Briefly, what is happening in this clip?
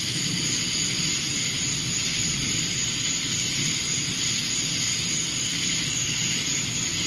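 Steady outdoor night ambience during a thunderstorm.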